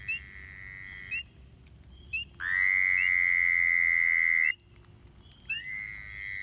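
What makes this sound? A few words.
toad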